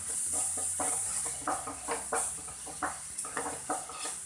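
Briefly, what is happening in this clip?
Wooden spatula stirring and scraping onion-tomato masala around a non-stick kadhai in irregular strokes, over a steady frying sizzle.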